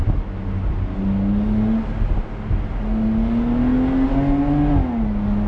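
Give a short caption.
BMW Z4 35is (E89) twin-turbocharged straight-six engine heard from the driver's seat.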